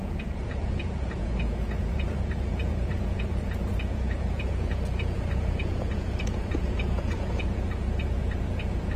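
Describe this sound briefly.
Semi-truck cab interior while driving: steady low engine and road rumble.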